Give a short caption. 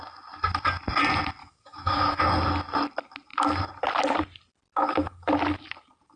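Hands squeezing and kneading a thick slurry of wet red dirt.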